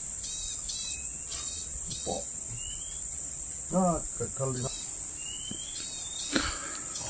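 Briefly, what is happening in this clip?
Rainforest ambience: a steady high insect drone under many short, repeated chirping calls, with a few sharp knocks.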